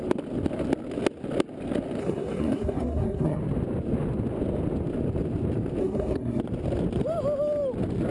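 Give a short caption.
Plastic summer-bobsleigh sled running fast down its trough track: a steady loud rumble and rattle from the sled riding over the ridged track surface, with frequent knocks over bumps and joins.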